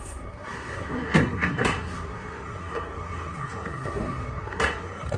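A few scattered clicks and knocks from X-ray equipment being handled, the sharpest about four and a half seconds in, over a faint steady hum.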